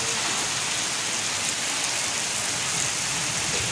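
Heavy rain pouring steadily, an even, unbroken hiss of downpour on wet concrete.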